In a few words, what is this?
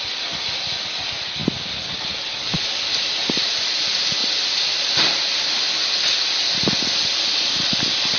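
hiss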